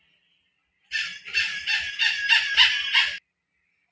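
A bird calling: a loud, rapid run of about seven notes in just over two seconds, starting about a second in and cutting off suddenly.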